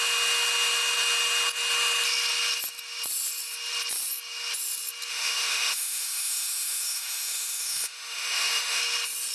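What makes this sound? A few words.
power saw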